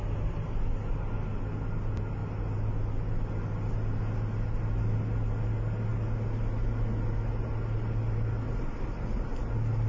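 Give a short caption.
Car driving at a steady cruise, heard from inside the cabin: engine and tyre noise as a low, steady drone.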